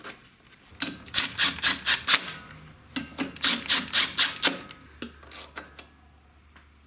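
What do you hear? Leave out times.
Hands fitting the primer line and a rubber hose onto a push mower's plastic air filter housing: plastic clicks, taps and rubbing.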